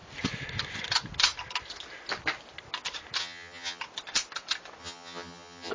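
Irregular metallic clicks and rattles of .30-06 cartridges being handled and loaded into the action of a 1903 Springfield rifle.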